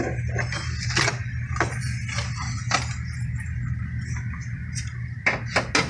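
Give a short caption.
Hand tools being worked on the serpentine belt and tensioner of a 1996 Toyota Supra: irregular sharp metal clicks and clinks over a steady low hum, with a few louder clinks, two of them close together late on.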